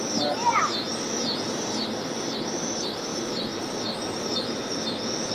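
A high, even chirp repeated about twice a second without a break, from a small animal outdoors.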